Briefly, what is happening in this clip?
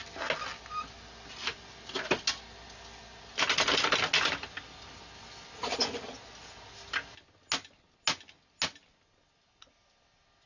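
Metal clicks, taps and knocks from hand tools prying and picking at a 1960s Duncan Duplex parking meter, with several longer stretches of rattling and scraping as the housing is worked loose and pulled apart.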